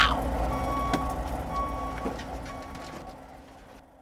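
Truck backing up: its reversing alarm beeps about every three-quarters of a second over a low engine rumble. It opens with a short hiss and fades away.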